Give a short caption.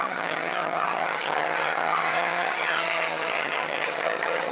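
Several folkrace cars racing on a dirt track, their engines revving up and down as they go through the bends.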